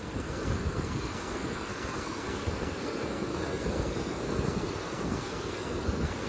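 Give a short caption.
A rain-swollen stream rushing in flood, a steady wash of churning white water.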